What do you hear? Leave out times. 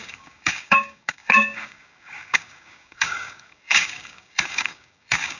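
A curved machete chopping into the fibrous base of a wild date palm to get at the edible tuber.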